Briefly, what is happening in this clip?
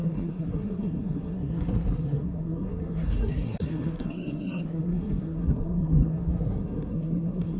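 A steady low hum with overtones under wind and water noise.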